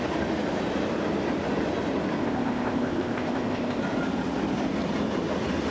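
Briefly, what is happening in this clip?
A coasting freight train's covered hopper cars rolling past close by: a loud, steady rumble of steel wheels on rail, with a clack now and then as wheels cross rail joints.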